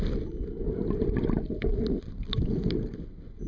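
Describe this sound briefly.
Creek water churned by a Traxxas Summit RC crawler, heard muffled from a camera down in the water. It comes as uneven rushing, sloshing surges.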